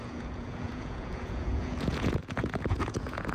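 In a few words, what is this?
water splash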